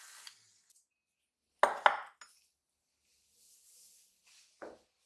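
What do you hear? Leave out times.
Sewn cotton buffing wheel on a polishing motor, with a blowtorch's metal burner tube pressed against it.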